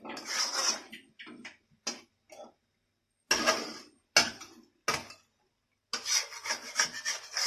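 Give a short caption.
Metal spatula stirring and scraping a thick chicken masala around a metal kadhai, a run of irregular scraping strokes with brief pauses. The spatula works along the bottom of the pan, where the dry masala starts to stick.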